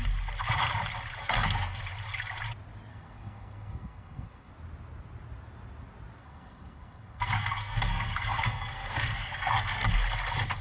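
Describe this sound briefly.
Water splashing and sloshing around stand-up paddleboards as paddle blades dig in, with stretches of low rumbling noise.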